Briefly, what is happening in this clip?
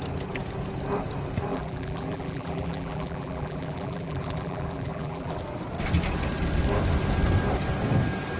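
Farm machinery running with a steady engine drone while it throws out a load of manure-laden snow and dirt.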